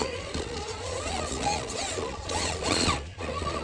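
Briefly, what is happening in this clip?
Scale RC crawler truck's small electric motor and geared drivetrain whining in short throttle bursts, the pitch rising and falling with each blip as the truck crawls over logs.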